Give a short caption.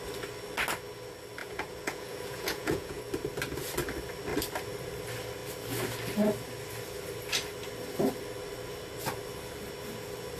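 Scattered clicks and knocks of hands and tools on a PC monitor's plastic back as the stand is taken off and a screwdriver is picked up and set to the cover, over a steady hum.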